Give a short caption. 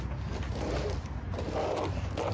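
Fire hose being folded by gloved hands: a few short scuffs and rubs of the hose jacket, over a steady low hum.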